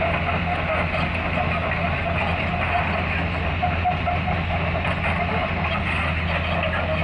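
Komatsu crawler excavator's diesel engine running steadily as it travels on its steel tracks, with the rattle and clank of the track chains.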